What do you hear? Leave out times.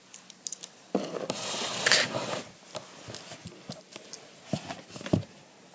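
Small plastic Lego pieces being handled, with light clicks and taps as they are moved and set down on a wooden floor.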